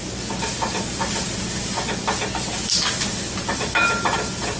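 Wooden spoon stirring and scraping onions and garlic sautéing in a skillet, with a light sizzle and scattered taps of the spoon on the pan. A sharp knock about three seconds in.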